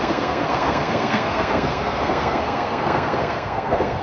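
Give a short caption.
A JR Freight container train passing at speed.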